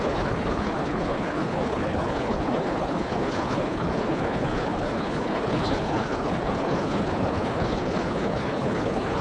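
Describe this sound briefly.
Steady rush of river water flowing over rocks.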